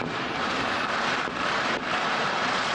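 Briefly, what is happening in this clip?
Firecrackers and fireworks going off all across a city in a dense, unbroken crackle of overlapping bangs.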